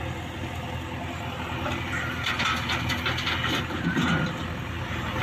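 JCB 3DX backhoe loader's diesel engine running steadily under hydraulic work as it swings a full bucket of soil over a tractor trolley. Around the middle come a series of sharp metal clanks and knocks from the backhoe arm and bucket.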